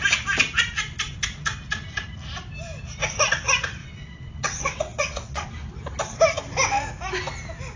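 Baby laughing in quick repeated bursts.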